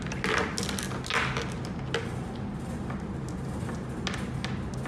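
Small stones clicking against each other and tapping onto paper on a table as they are set down one by one: two sharp clacks about a second apart, a lighter one after, then a few faint taps.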